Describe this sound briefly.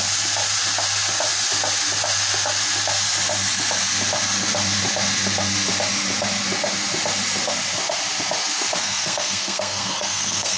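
Single-disc rotary floor scrubber running, its brush scrubbing wet, soapy concrete paving blocks: a steady motor hum under a wet scrubbing noise.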